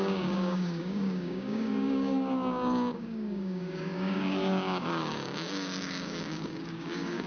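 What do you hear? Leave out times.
Compact race cars' engines revving on the circuit. The engine note rises and falls several times.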